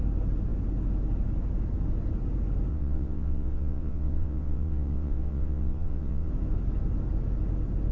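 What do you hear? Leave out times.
Car engine idling steadily, a low rumble heard from inside the parked car's cabin.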